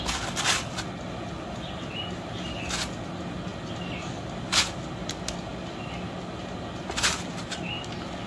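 Soft, short rustles of a gloved hand grabbing and sprinkling shredded cheese, a handful of times, over a steady low hum, with a few faint, brief high chirps.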